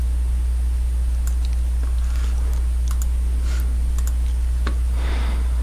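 A few faint, scattered clicks of a computer mouse, over a steady low electrical hum.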